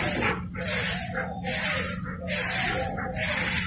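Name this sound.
broom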